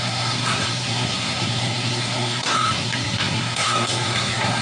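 A hibachi chef's metal spatula clinking on the steel griddle several times, each clink ringing briefly, the loudest about halfway through, over a steady low hum.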